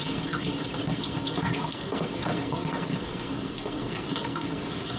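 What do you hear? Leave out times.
Eggs frying in a covered stainless-steel pan: a soft sizzle with irregular pops and crackles of spattering fat and moisture under the glass lid.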